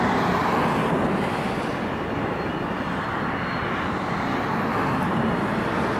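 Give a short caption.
Jet engine noise from a Boeing 737-700's two CFM56-7B turbofans at takeoff power as the airliner lifts off and climbs away; the sound stays loud, dipping slightly and swelling again.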